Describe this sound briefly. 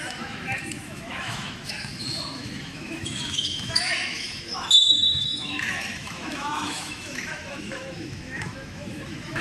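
Basketball being dribbled on a hard court amid players' and spectators' voices calling out, in a large open hall.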